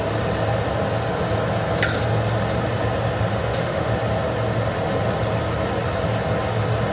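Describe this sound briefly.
Steady mechanical hum with a low drone and a faint held tone, with a few light clicks.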